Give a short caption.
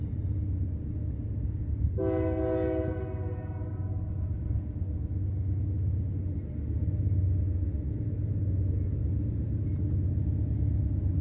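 Diesel locomotive air horn sounding.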